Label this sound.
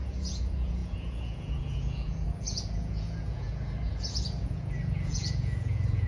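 bird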